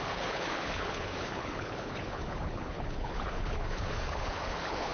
Jizazalay, Ponso no Tao - Waves and tides
Small pier, sound of the waves
Zoom H6 +Rode NT4